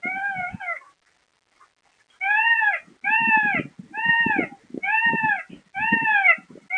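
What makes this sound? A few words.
parrot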